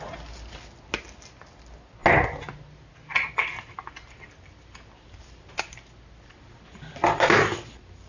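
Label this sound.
plastic wrap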